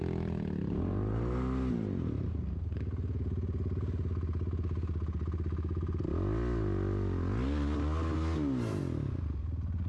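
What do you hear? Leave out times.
Honda ATV engine being ridden hard on a dirt trail, its revs climbing and dropping several times as the throttle is worked.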